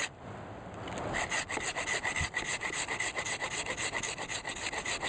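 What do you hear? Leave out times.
Coghlan's Sierra folding pull-cut saw sawing through a log in quick, even back-and-forth strokes.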